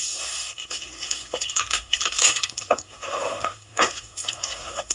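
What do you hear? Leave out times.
Paper handled on a cutting mat: sheets rustling, sliding and being rubbed down, with scattered light taps and clicks, as a glued paper strip is lined up and pressed flat with a bone folder.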